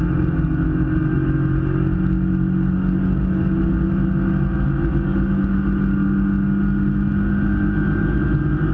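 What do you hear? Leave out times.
Race car's engine heard from inside its stripped cabin, running hard at high revs.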